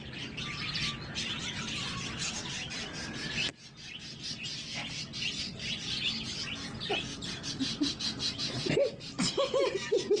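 Many small birds chirping busily, a steady stream of quick high chirps. Near the end, a few louder short rising-and-falling vocal sounds.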